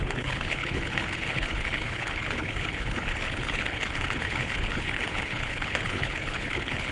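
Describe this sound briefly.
Steady tyre and road noise of a car driving on rain-soaked, flooded pavement, heard from inside the cabin.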